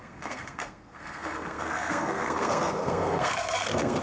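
Skateboard wheels rolling over rough pavement. The rolling noise swells steadily over the first couple of seconds and stays loud, after a couple of light clicks about half a second in.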